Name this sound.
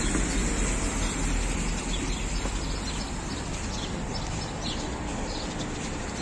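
street ambience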